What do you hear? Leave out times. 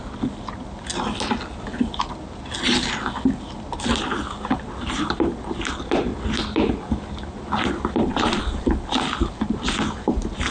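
Spatula folding whipped egg mixture into melted chocolate in a glass bowl.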